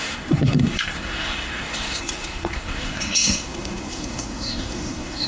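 Kitchenware knocking and clinking: a quick cluster of knocks just under half a second in, a few single taps, then a ringing metallic clink a little past the middle. A bird chirps twice near the end.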